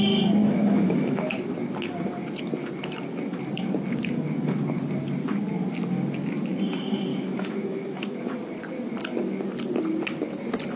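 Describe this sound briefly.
Close-miked chewing and biting of panipuri (fuchka), with many small, irregular crunching clicks as the puri shells are eaten.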